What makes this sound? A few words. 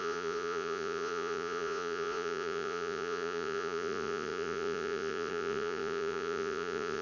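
wet/dry vacuum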